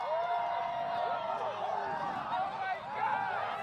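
A crowd of onlookers shouting and exclaiming all at once, many voices overlapping in drawn-out whoops and calls, reacting to the onset of totality of a solar eclipse.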